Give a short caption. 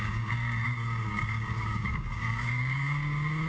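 Rotax Max Junior 125cc single-cylinder two-stroke kart engine at racing speed.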